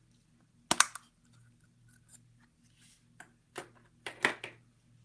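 A plastic surprise egg snapped open with one sharp click about half a second in, followed by a few smaller plastic clicks and knocks as the egg halves are handled.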